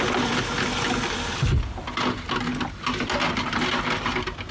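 Tap water running into a soapy stainless steel sink, shut off about one and a half seconds in with a low thump. After that come irregular small splashes and clicks as hands move plastic nebulizer parts (medicine cup and mouthpiece) around in the sudsy water.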